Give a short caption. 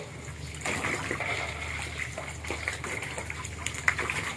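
Shallow water trickling and lapping, with many small splashes and clicks scattered through it.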